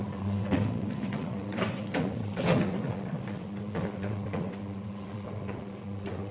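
Electric drive of a large sectional garage door running as the door closes: a steady low motor hum, with frequent clicks and knocks as the panels run down their tracks.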